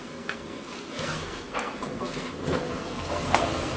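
Otis Gen2 elevator's automatic sliding doors opening at the landing, with a low running rumble and a few light clicks.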